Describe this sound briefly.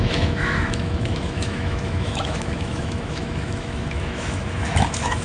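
Swimming-pool water lapping faintly at the edge, with small splashes and clicks, over a steady low background noise.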